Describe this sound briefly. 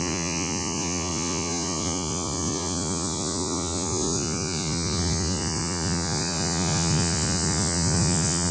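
A steady mechanical hum with a hiss over it, from a motor or fan.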